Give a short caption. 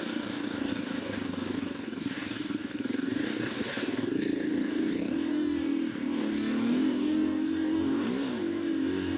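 KTM 500 EXC enduro dirt bike's single-cylinder four-stroke engine running under way on a muddy trail, its pitch rising and falling again and again as the throttle is opened and rolled off.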